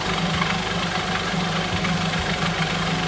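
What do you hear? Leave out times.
Electric food processor running steadily, its blade grinding a dry ground-nut mixture in the bowl.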